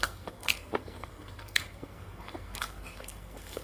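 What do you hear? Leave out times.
Close-miked mouth sounds of a person eating mutton curry and rice by hand: chewing and biting, with many short sharp clicks and a few louder noisy bursts.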